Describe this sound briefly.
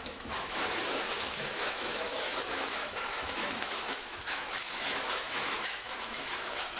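260Q latex modelling balloons rubbing and squeaking against one another as they are twisted together by hand, a continuous run of short scratchy squeaks.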